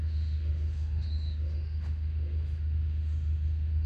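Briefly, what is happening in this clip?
Small birds chirping repeatedly over a steady low hum, with a couple of faint knocks.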